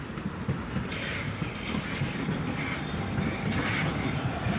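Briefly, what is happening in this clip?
Hamburg S-Bahn electric train approaching and passing close by, its wheels clicking over rail joints.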